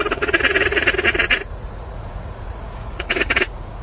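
Duck call blown in fast chattering runs, a long run of about a second and a half, then a short one near the end, to draw circling ducks in.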